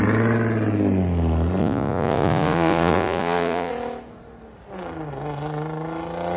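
Turbocharged V6 car's exhaust under hard throttle, the engine note rising and falling as it revs, then dropping off abruptly about four seconds in before climbing steadily again.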